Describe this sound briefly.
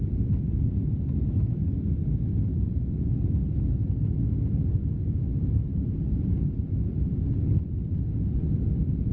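Steady low rumble inside the cabin of a Boeing 777-300ER moving on the ground, its GE90 engines near idle, without the rising thrust of a takeoff roll.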